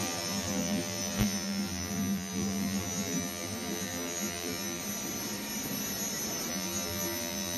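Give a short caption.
CNC router's electrics humming steadily with several held high tones, and a few sharp clicks scattered through.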